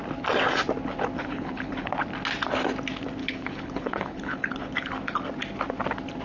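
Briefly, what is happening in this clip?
Close-miked eating of cooked oysters pulled off bamboo skewers.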